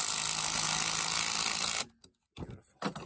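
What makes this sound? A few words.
power drill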